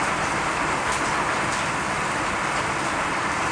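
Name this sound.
rain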